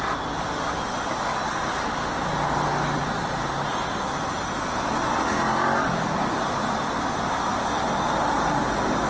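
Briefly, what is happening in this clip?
Steady road traffic at a stopped intersection: many motorcycles and cars idling together.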